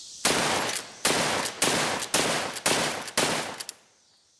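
Six rifle shots in quick succession from a Marlin 336Y .30-30 lever-action carbine, about two a second, fired as fast as the lever can be worked. The string starts about half a second in and is over by about four seconds.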